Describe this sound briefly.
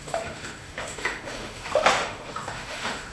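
Doberman eating raw beef tail and chicken from a stainless steel bowl: irregular wet chewing and sharp crunches as it bites through meat and small bones.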